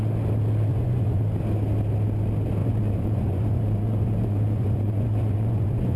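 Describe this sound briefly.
Honda Fit with a swapped-in naturally aspirated K24 2.4-litre four-cylinder at steady highway cruise: a loud, even engine drone that holds one pitch, mixed with road and wind noise picked up by a camera on the outside of the car.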